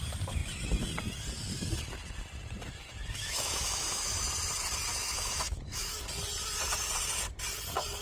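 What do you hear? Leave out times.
Small electric motor and gear drive of an FMS CR18P Trail Hunter 1/18-scale RC crawler running as it drives over rocks, with a steady mechanical whine.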